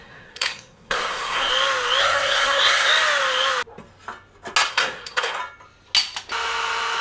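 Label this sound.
drill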